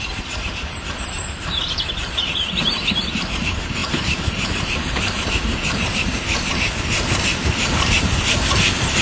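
GWR steam tank locomotive drawing a train of coaches into the station, a low rumble and hiss that grows steadily louder as it nears, with a quick regular patter from about three and a half seconds in.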